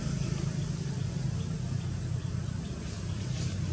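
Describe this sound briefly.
A motor running steadily, heard as a low hum under general outdoor background noise.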